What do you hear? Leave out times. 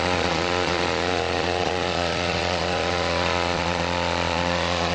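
Jet ski engine fitted in an aluminium tinny, running under way.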